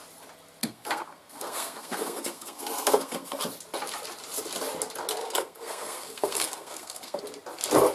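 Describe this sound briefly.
Packaging of a table-saw fence being handled: cardboard and plastic bag rustling and crinkling, with scattered knocks.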